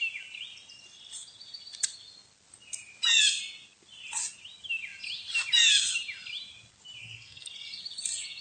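Songbirds singing, with repeated chirps and several quick falling phrases. There is one sharp click about one and a half seconds in.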